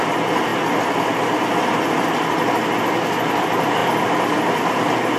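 Vertical milling machine running steadily, its stacked double slitting saw turning slowly at about 70 RPM as it is fed gently into a bicycle seat tube insert to cut a small starting nick for the binder slot.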